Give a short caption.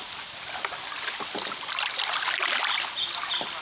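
Kayak paddling: paddle blades dipping and water splashing and dripping around the boat in an irregular patter.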